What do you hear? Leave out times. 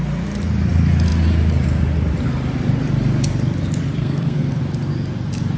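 A low engine hum that swells and fades, with faint small metallic clicks and taps over it.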